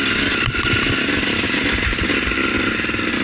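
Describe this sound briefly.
Dirt bike engine running hard as it is ridden round a motocross track.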